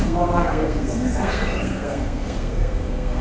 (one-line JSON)
{"title": "berlin, friedelstraße: arztpraxis - the city, the country & me: doctor's office", "date": "2011-04-20 11:43:00", "description": "almost empty waiting room of a doctor's office, receptionists talking\nthe city, the country & me: april 20, 2011", "latitude": "52.49", "longitude": "13.43", "altitude": "45", "timezone": "Europe/Berlin"}